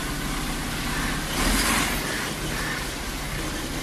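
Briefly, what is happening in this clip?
Loaded Mercedes-Benz logging truck's diesel engine running as the truck and its log trailer roll slowly past over a rough, wet track.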